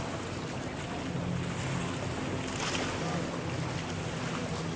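Engine of an unmanned speedboat running steadily at speed as it circles, with water rushing and wind on the microphone. A brief rush of noise comes about three seconds in.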